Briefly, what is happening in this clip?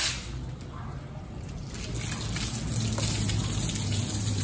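Water from a garden hose spraying onto a wet concrete floor as a steady rush.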